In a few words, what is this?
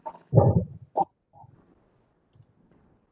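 microphone noise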